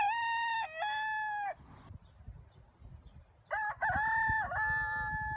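Rooster crowing twice: two cock-a-doodle-doos, each about two seconds long, the second starting about three and a half seconds in.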